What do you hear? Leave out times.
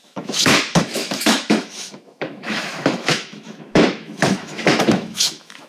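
Bauer Nexus Geo hockey stick taking shots off a shooting floor: the blade scrapes across the surface and slaps the puck with sharp clacks, several in a row.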